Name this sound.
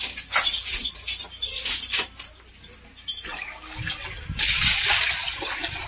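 chain and water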